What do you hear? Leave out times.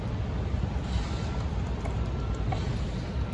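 Steady low rumble of road traffic, a pickup truck among it driving past the crossing.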